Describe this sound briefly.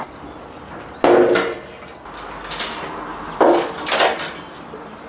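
Metal charcoal chimney starters clanking as they are lifted and set down on a grill's steel frame.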